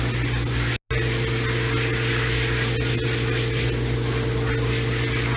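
Water hissing steadily from a hose sprayer onto a wet dog in a grooming tub, over a steady low hum. The sound cuts out for an instant about half a second in.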